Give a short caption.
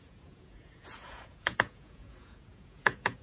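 Keys on a TC55H CNC controller's keypad being pressed.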